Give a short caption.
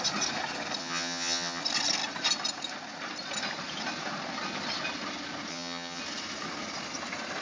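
Komatsu PC200 hydraulic excavator running, its diesel engine a steady drone with scattered metallic clanks and rattles throughout.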